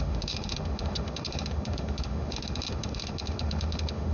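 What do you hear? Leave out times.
A steady, dense chorus of fast ticking calls from night-calling creatures.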